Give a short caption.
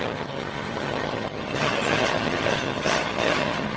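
Double-stack container freight train rolling past close by, its wheels running over the rail with a few sharp clunks.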